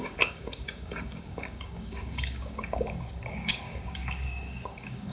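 A person chewing young-mango rujak with the mouth closed: faint wet crunching and small mouth clicks, with one sharper click about half a second in.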